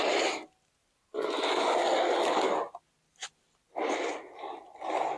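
Black plastic seedling trays scraped across a concrete patio in several short pushes, with the plastic sheeting over the table rustling as it is lifted. There is a brief click about halfway through.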